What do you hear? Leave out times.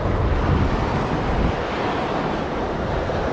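Wind buffeting the microphone over a steady wash of water noise.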